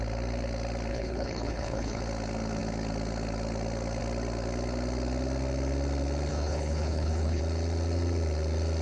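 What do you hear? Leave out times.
A Steyr 8130 Turbo tractor's six-cylinder turbo diesel runs under load pulling a 12,000-litre water tanker, its pitch rising and falling with engine speed.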